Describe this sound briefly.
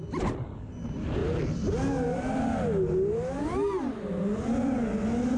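FPV quadcopter's brushless motors whining.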